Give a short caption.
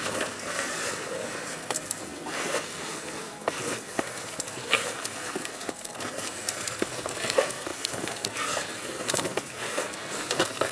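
A person army-crawling over stone paving: clothing and body dragging and scraping across the stones, with irregular scuffs and taps as the rubber-soled shoes push off.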